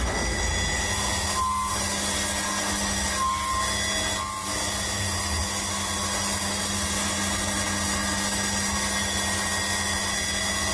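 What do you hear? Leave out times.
Mazak Integrex 35 multi-tasking lathe's spindle spinning up with a rising whine, running steadily while the part is cut under coolant spray.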